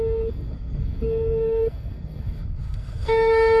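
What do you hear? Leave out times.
Metal detector sounding a low buzzy tone in four short beeps as its coil sweeps over grass.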